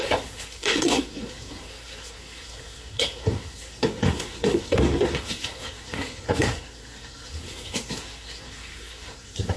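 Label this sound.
kitchen tap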